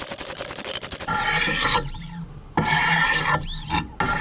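400-grit diamond stones of a Wicked Edge guided sharpener scraping along both sides of a century-old steel sickle blade. The sound is a gritty rasp, quick short strokes at first, then three longer strokes with short pauses between them. This is the 400-grit stage, refining the bevel.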